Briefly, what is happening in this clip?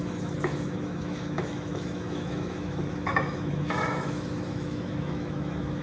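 Wooden spatula scraping and tapping against a karahi as fried eggs in masala are lifted out of the pan, with a few soft knocks. A steady low hum runs underneath.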